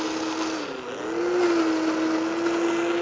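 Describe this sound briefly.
Industrial blender motor running at high speed, puréeing a thick, chunky mix of soaked pecans, maple syrup and water.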